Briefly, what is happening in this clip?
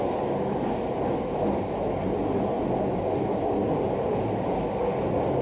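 Running sound inside an E231-series electric commuter car that still has its original, unrenewed drive equipment: wheels on rail and traction motors at line speed.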